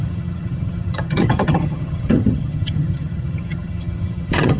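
A few rustles and knocks from a hose line and its fittings being handled in an engine bay, the sharpest knock near the end, over a steady low hum.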